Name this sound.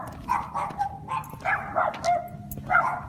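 dog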